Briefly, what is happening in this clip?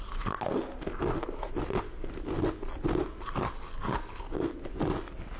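Close-up biting and chewing of hard, powder-dusted frozen ice pieces: many sharp, crackling crunches over a quick, even chewing rhythm.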